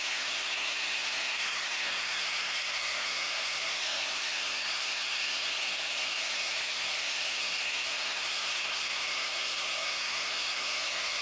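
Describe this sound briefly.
Electric motors and propellers of a small FPV drone whining steadily, heard through its onboard camera.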